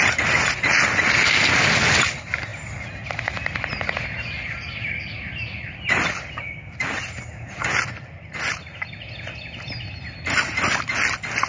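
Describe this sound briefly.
Garden hose spray nozzle hissing as water is sprayed onto the grass, in on-and-off bursts.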